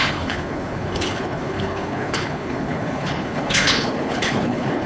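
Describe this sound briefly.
Sharp metallic clicks and clacks of a projection screen's metal frame pieces being fitted together at a corner joint.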